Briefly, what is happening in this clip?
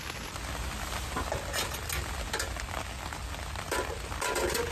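Steady patter of rain.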